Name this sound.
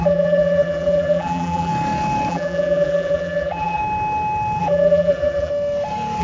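level crossing alarm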